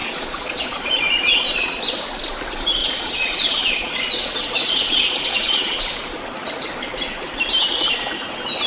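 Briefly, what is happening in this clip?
Many small birds chirping, short high calls overlapping one another without a break, over a faint steady hiss.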